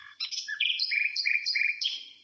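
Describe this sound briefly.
Songbird singing two phrases of chirps and whistles.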